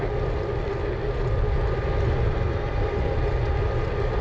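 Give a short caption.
An e-bike in motion: its electric motor runs with a steady, several-toned hum over a constant low rumble of wind on the microphone.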